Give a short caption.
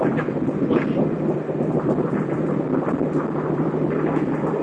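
Mitsubishi 3000GT VR-4's twin-turbo V6 running at steady freeway speed, heard from inside the cabin: a constant low engine drone under heavy road and wind noise.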